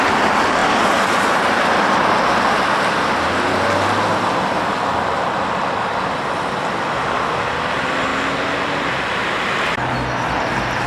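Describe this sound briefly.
Cars and 4x4s driving past one after another on a wet road: engine notes and tyre hiss.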